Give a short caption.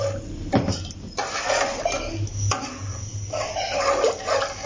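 Metal ladle stirring and scraping a thin wheat-flour and water mixture in a metal pot, sloshing the liquid and clinking against the pot's sides as it breaks up lumps of flour.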